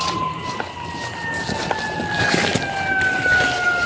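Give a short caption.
Emergency vehicle siren on a slow wail, its pitch falling steadily.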